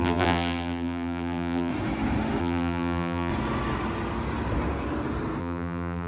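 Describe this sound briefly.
Mack split-body automated side-loader garbage truck running.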